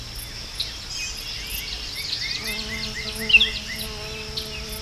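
Ambient nature sound: many short bird chirps over a steady insect drone, with a soft sustained tone coming in about halfway.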